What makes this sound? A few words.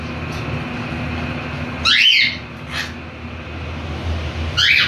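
cockatiel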